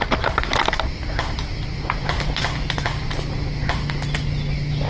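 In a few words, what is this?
airsoft rifle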